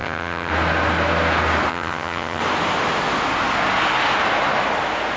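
Small hatchback car pulling away across a wet forecourt. A low engine hum lasts about two seconds, then an even hiss of wet tyre and road noise swells around three and a half seconds in and fades toward the end.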